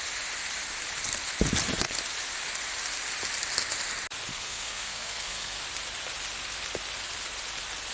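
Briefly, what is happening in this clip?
Steady rain falling on tree leaves and open ground, a heavy, even hiss.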